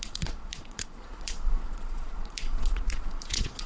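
Close-miked spoon drizzling melted chocolate over a cheesecake: scattered sharp clicks and sticky ticks at an irregular pace, over a low rumble of small bumps that is heaviest a little past the middle.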